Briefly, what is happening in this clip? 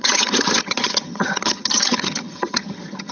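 A censor bleep.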